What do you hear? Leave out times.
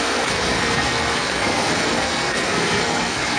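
TYM1050Y hot foil stamping press running, a steady, even mechanical noise with a faint hum and a few small clicks.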